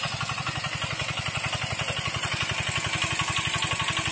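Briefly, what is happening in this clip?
Field Marshal 5 hp single-cylinder diesel engine of a walk-behind mini tractor running steadily under load as it pulls a furrowing plough through soil.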